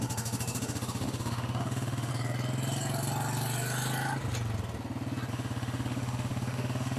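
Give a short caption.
Royal Enfield Classic 350's single-cylinder engine running under way through a free-flow C-bend header pipe and a replica silencer. The exhaust note is steady and low, and it drops and picks up again several times as the bike is ridden.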